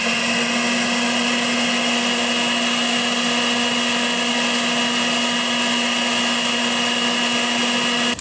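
WORX electric leaf blower running at one steady pitch, blowing air into a smouldering wood fire pit to feed oxygen to a fire that is starved of air. It shuts off abruptly near the end.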